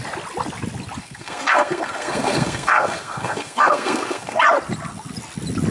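French Bulldog barking in excitement: four short, sharp barks about a second apart.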